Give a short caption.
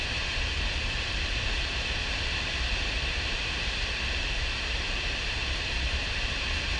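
High-flow river water pouring over a diversion dam's spillway gates into the pool below: a steady rushing hiss over a low rumble, unchanging throughout.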